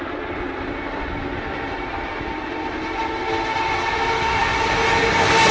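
A pack of 2009 IndyCars, naturally aspirated Honda V8s, running at racing speed as they approach. Their high engine drone gets louder over the last three seconds, and the pitch begins to drop right at the end as the first cars near and pass.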